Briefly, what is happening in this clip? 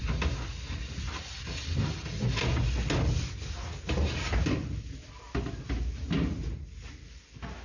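Irregular knocks, clatters and thumps of fridge drawers, shelves and plastic containers being handled and set down.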